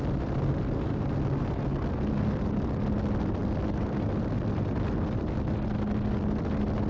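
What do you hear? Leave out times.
Harley-Davidson Fat Boy's V-twin engine running as the bike rides along, with heavy wind rush on the microphone.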